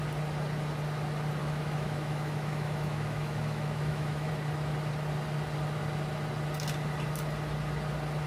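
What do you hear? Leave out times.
Steady low hum under a constant hiss, with a few faint clicks from small phone parts being handled and pried apart.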